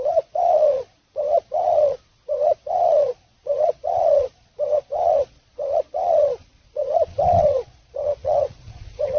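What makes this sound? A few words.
dove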